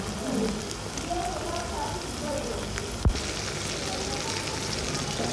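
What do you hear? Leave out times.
Minced meat and green chillies frying in oil in a steel karahi wok, sizzling steadily.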